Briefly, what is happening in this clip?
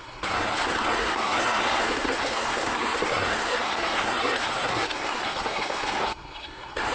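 Rushing, splashing water from pool fountains, deck jets and spillways, a steady noisy wash without a beat or tune.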